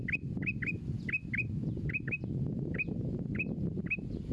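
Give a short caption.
Male ruby-throated bulbul (kutilang emas) calling over and over.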